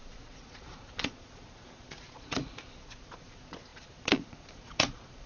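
Optic basketball trading cards being flipped through by hand, each card snapping off the stack with a sharp click. Four louder clicks come at uneven intervals, with fainter ticks and rustles between them.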